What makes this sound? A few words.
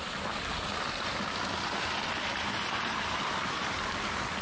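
running water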